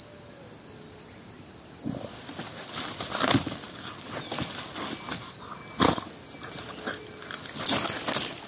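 Rustling and dry twig snaps as a hunting dog noses into a brush pile after an animal hidden inside, with a few sharper crackles about 4, 6½ and 7.5 seconds in. A steady high insect tone runs underneath.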